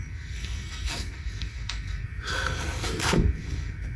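A few light clicks and knocks of metal transmission parts being handled and fitted by hand, the loudest a short clatter about three seconds in, over a low steady hum.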